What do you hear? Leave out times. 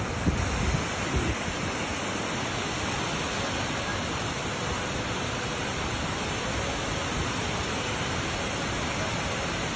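Waterfall cascading down a rocky gorge: a loud, steady rush of falling water.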